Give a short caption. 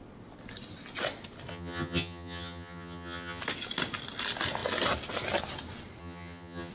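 Plastic shrink wrap around a bundle of comic books being slit with a utility knife and torn open.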